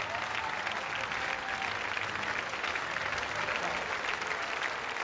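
Large audience applauding steadily at the close of a carnival speech.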